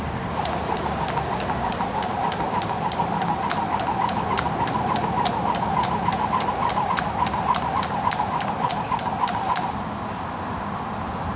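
Skipping rope slapping on a tarmac path, a quick even run of sharp slaps about three a second over a steady whir, stopping about nine and a half seconds in.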